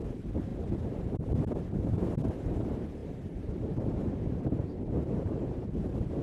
Hong Kong, Tai Mo Shan, 大帽山頂直升機坪 - Tai Mo Shan
Tai Mo Shan is the highest point in Hong Kong with 957m height, having a sharp peak and steep cliffs around. The mountain has resistant to weathering and erosion as it is formed of volcanic rocks. You can hear nothing but wind on the cloudy windy day.
大帽山957米，是香港最高的山，山形尖錐，四面陡峭，屬火成巖地質，具有一定抗風化侵蝕能力。大霧大風之日，除了風聲甚麼也聽不到。
#Heavy wind, #Wind
香港 Hong Kong, China 中国, October 2018